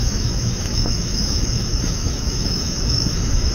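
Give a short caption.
Night insects, crickets, chirping steadily as a dense high pulsing trill, over a low rumble.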